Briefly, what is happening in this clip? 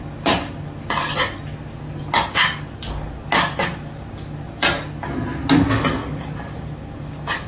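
A cooking utensil knocking and clinking against a pan, about ten short, sharp strikes at uneven intervals, as the fish in the pan is worked loose and turned.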